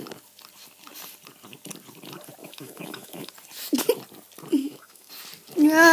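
A dog chewing and licking close to the microphone, with quiet irregular wet clicks and crunches. Near the end a person's voice lets out a loud, long, high note.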